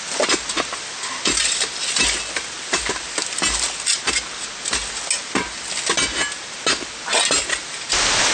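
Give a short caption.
A long steel bar tamping backfill soil around a cardboard concrete form tube.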